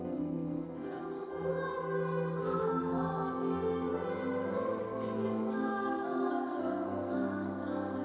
Lithuania, Utena, children rehearsal in the church
children chorus rehearsal in the church
14 January 2011